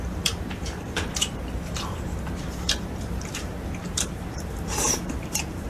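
Mouth sounds of eating udon noodles: chewing with small wet clicks and smacks, and a short noodle slurp about four and a half seconds in.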